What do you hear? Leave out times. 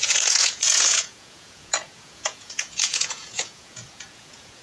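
Small sealing-wax beads clinking and rattling as they are tipped into a wax melting spoon. There are short bursts of rattling.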